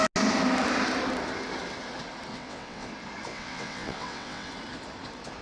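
High-speed electric train passing close along a station platform. It starts abruptly with a short pitched note, then a loud rush of wheels and air eases over about two seconds into a steady rolling hiss as the carriages go by.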